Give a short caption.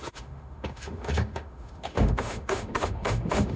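Hard plastic being handled.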